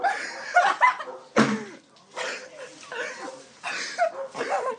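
Boys laughing hard in repeated short bursts. A single sharp thump comes about one and a half seconds in.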